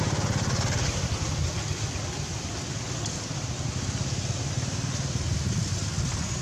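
Low, steady rumble of a motorbike engine running, swelling about half a second in as it passes.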